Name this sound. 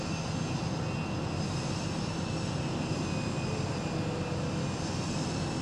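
jet airliner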